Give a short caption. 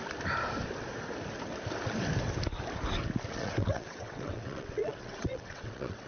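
Fast river rapids rushing and splashing around an inner tube riding through them, with irregular low thumps of water slapping close to the microphone.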